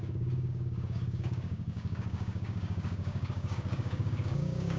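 An engine running steadily with a fast, even pulse, its pitch stepping up about four and a half seconds in.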